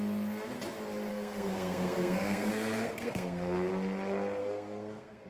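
Rally car launching from the start line and accelerating hard away. The engine note climbs, breaks sharply twice as it shifts up, and fades near the end as the car pulls away up the road.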